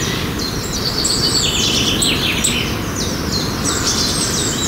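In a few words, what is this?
songbirds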